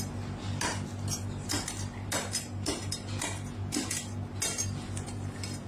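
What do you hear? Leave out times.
A large knife chopping into a durian's thick spiny husk to split it open.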